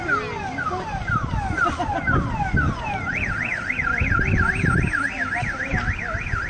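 Car alarm cycling through its tones: a run of falling chirps, about two a second, then from about halfway through a fast up-and-down warble, about three sweeps a second.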